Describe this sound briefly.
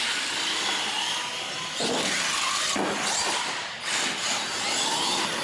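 Electric R/C monster truck motor and gears whining, surging and easing again and again as the throttle is worked.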